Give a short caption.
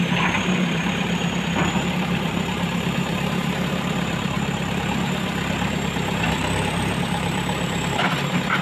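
JCB backhoe loader's diesel engine running steadily while the backhoe arm digs, with a faint high whine and occasional short knocks as the machine works.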